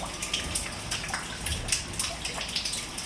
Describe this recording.
"The First Snow Flakes 2021", It was a kind of Wet-Snow falling outside in front of the main entrance. I recorded everything in Ambisonics format, which in post I converted in 3D Binaural Sound. Distant ambulance car passing by and birds on the parking place are heard as well.